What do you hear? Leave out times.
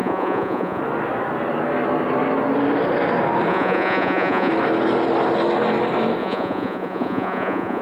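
Race-truck V8 engines lapping a road course, their pitch rising and falling in overlapping curves as they rev up on the straights, shift and slow for corners.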